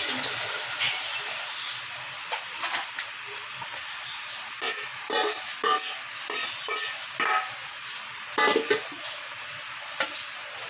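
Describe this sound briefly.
Food sizzling in a hot aluminium pot on a gas stove.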